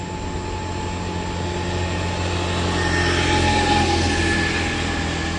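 A motor passing by: a steady engine hum with a higher whine that swells to a peak about three and a half seconds in, then fades.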